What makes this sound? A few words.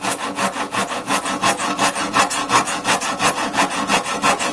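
hand saw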